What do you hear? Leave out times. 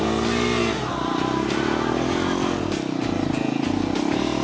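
Dirt bike's engine running at low revs as the bike moves along.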